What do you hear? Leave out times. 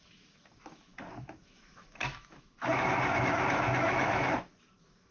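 Compact electric sewing machine stitching fabric.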